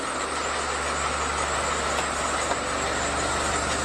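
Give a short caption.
Land Rover 300Tdi four-cylinder turbodiesel idling steadily on a freshly fitted cam belt, with no screeching from the timing cover.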